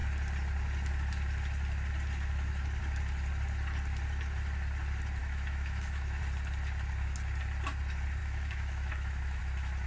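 Tractor diesel engine running steadily under load, driving a rear-mounted Shaktiman rotary tiller that churns through the soil. A sharp click stands out about seven and a half seconds in.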